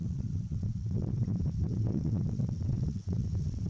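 Wind buffeting the microphone, a loud low rumble throughout, with a scatter of light clicks and crackles between about one and two and a half seconds in.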